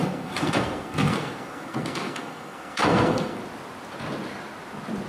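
Several footsteps and knocks on a wooden stage, then a stage-set door shutting with a bang about two and a half seconds in, the loudest sound.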